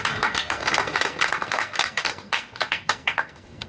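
A small audience clapping, the separate claps dying away near the end.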